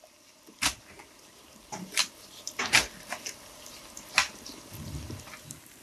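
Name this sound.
cat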